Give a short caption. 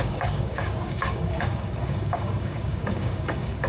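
Wooden spatula stirring fried rice in a nonstick frying pan.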